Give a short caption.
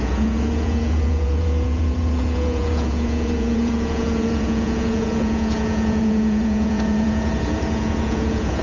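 Front-load garbage truck's diesel engine held at raised revs to drive the hydraulics, with a steady whine over the engine.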